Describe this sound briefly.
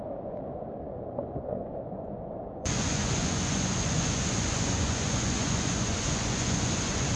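Whitewater rapids rushing, muffled from a camera on a kayak.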